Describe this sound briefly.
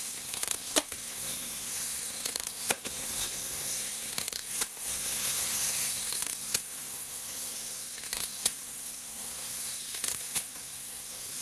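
Motorised Lego Technic jumping mechanism running: a steady whir of the electric motor and plastic gears.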